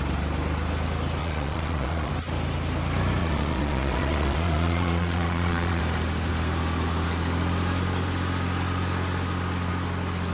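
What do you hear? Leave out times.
Small tractor's engine running steadily under the load of mowing down strawberry plants, its pitch shifting slightly a few times.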